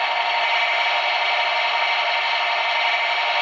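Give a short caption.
O scale model freight cars rolling on curved 3-rail track, their metal wheels giving a steady scraping clatter with a faint squeal.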